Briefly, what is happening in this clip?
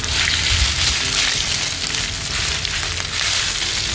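Chopped, seasoned lobster meat sizzling as it hits hot olive oil in a stainless steel pan and keeps frying.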